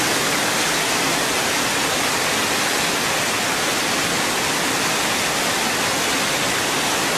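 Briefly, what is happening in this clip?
Mountain stream rushing over small rocky cascades: a steady, even rush of water with no change.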